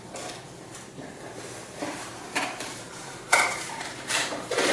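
Cardboard packaging handled and pulled open by hand to free a vacuum accessory: a few short, sharp crackles and scrapes, mostly in the second half.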